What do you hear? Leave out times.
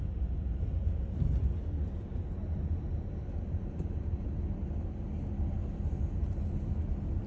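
Daewoo FX116 coach's engine heard from inside the passenger cabin while driving: a steady low engine and road rumble.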